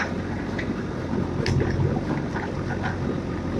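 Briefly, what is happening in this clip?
JCB digger's diesel engine running steadily.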